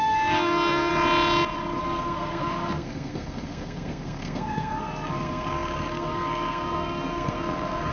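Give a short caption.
Metre-gauge train sounding its horn in four blasts.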